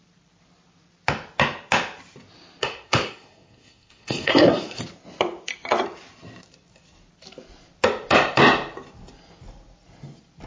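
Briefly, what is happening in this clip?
Mallet striking a chisel to chop a mortise in a wooden board. Sharp wooden knocks come in short groups of two to four.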